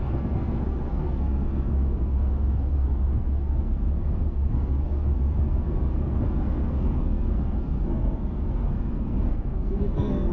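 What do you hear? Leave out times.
Audi RS3 cruising steadily, heard from inside the cabin: a low, even rumble of engine and road noise with no marked revs or gear changes.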